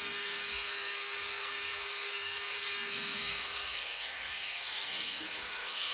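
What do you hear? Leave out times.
Electric manicure nail drill with a ceramic bit running with a steady whine while grinding the side nail fold, its bit rubbing on the skin.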